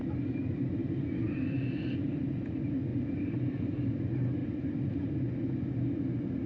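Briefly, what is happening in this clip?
Steady in-flight cabin noise of a Boeing 737-800: the drone of its CFM56 turbofan engines and the rush of air past the fuselage, heard from inside the cabin, with a thin steady high tone over the low roar.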